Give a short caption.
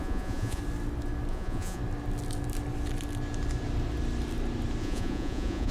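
Steady low rumble with a faint steady hum, and a scattering of light clicks and taps.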